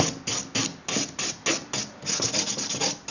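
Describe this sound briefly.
Nail buffer block rubbed in quick back-and-forth strokes over a fiberglass-repaired nail, polishing it smooth.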